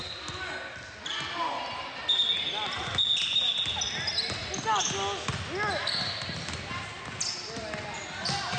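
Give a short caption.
A basketball bouncing on a hardwood gym floor during play, mixed with indistinct voices of players and spectators, all echoing in a large hall.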